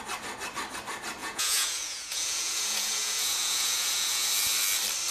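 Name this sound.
rotary tool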